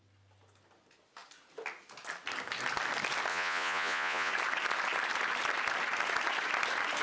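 The final low chord of a string orchestra dies away, then a few scattered claps grow into full, steady audience applause from about three seconds in.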